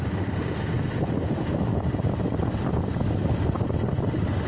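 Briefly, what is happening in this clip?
Engine of a moving road vehicle running steadily as it drives along, heard from on board with a continuous rumble.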